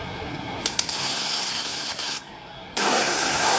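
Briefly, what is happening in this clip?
MIG welding on exhaust tubing: a crackling, hissing sizzle that stops and starts in three bursts, the last one loudest.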